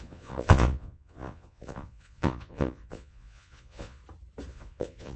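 A plastic mop bucket being lifted down off a washing machine and other items handled, making a series of knocks and clunks. The two loudest come right at the start and about half a second in, with lighter taps after.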